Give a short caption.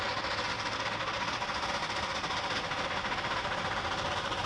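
Bulleid unrebuilt Battle of Britain class Pacific steam locomotive working a freight train past: loud, rapid exhaust beats and rail clatter.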